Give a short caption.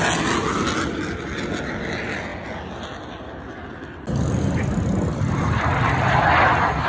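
US Air Force Thunderbirds F-16 Fighting Falcon jets passing low, heard as loud jet-engine noise.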